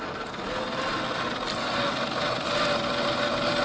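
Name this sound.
RC car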